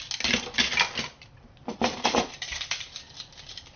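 Plastic salmon-fishing flashers being picked up and handled, giving light clicks and rattles in two spells with a short pause between.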